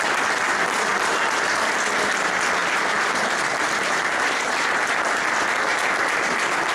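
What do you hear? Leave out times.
Sustained applause from a standing crowd clapping, dense and steady throughout.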